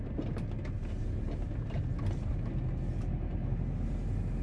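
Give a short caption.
Motorhome engine running, heard from inside the cab.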